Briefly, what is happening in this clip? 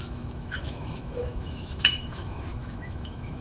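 Brake pads being fitted into a Mercedes disc brake caliper by hand: scattered light metal clicks, clinks and scrapes of the pads' steel backing plates against the caliper and of the wear sensor being pushed into place.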